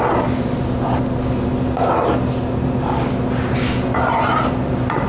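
A ladle is dragged through thick, sticky tteokbokki chili sauce in a steel tray, giving a wet squelching swish about every two seconds, three strokes in all. There are two sharp clicks, one just before the second stroke and one about four and a half seconds in, and a steady low hum runs underneath.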